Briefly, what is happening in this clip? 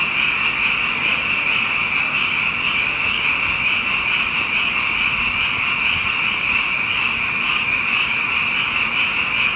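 A dense, steady, high-pitched chorus of many small calling animals, as heard in woods at night.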